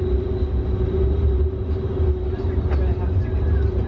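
Passenger ferry's engines running: a deep, steady rumble with a constant hum over it.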